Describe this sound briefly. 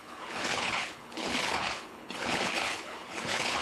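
Hands tossing and squeezing salted shredded cabbage in a mixing bowl.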